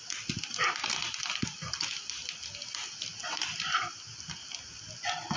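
Spiced prawns sizzling as they roast in oil in a nonstick frying pan. A steel spoon stirs them, scraping and clicking irregularly against the pan.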